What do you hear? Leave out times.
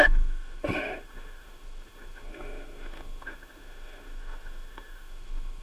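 Speargun shot heard underwater.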